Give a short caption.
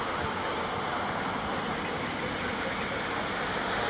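Dassault Falcon 7X business jet taxiing, its three Pratt & Whitney Canada PW307A turbofans running at taxi power: a continuous jet rush with a faint high whistle, rising and falling in loudness several times.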